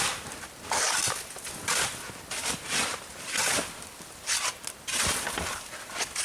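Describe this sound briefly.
Axe chopping and splitting firewood.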